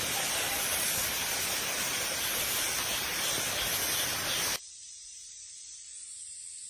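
Steady rushing noise, even and without pitch, that cuts off abruptly about four and a half seconds in and gives way to a much fainter hiss.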